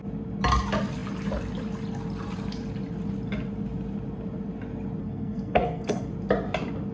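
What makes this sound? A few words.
rooster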